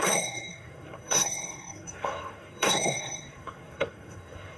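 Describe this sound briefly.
Clock gong on a double fusee drop dial clock struck about a dozen times, each a short bright ring, in loose groups of two or three while the gong is being adjusted. Handling clunks and rustles come in between.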